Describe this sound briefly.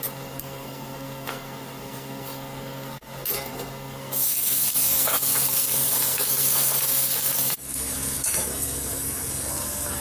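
Hot oil sizzling in a metal kadai on a gas stove, with a metal spatula scraping and knocking against the pan.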